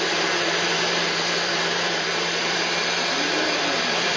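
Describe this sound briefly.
NutriBlend personal blender running steadily at full speed, blending a leafy green smoothie: a loud, even whirring over a constant motor hum.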